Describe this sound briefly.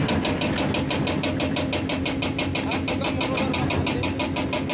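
Heavy diesel engines of a crawler excavator and a dump truck running.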